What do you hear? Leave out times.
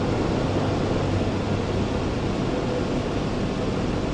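MTR Tuen Ma Line electric train at a station platform: a steady rumble.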